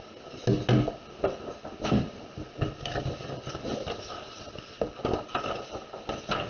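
Desk handling noises: a few sharp knocks and taps about half a second in, then softer scattered tapping and shuffling as a sheet of exam paper is moved on the desk.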